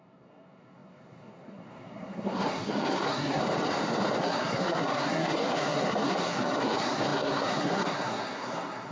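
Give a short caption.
Two 681/683-series limited express electric trains pass at speed, one after the other.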